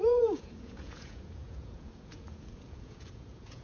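A short, high vocal sound near the start, rising then falling in pitch, followed by a low steady rumble with a few faint clicks.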